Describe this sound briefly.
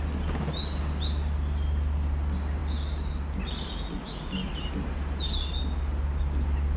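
Small garden birds chirping and singing in short scattered calls and trills.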